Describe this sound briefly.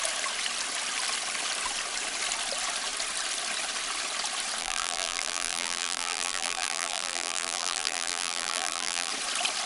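A small stream flowing, a steady, even rush and splash of water with little deep rumble.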